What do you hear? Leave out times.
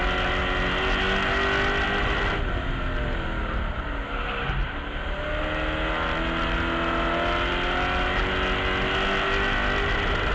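V8 engine of a NASCAR-style race truck heard from inside the cockpit. It climbs in pitch as it accelerates down each straight.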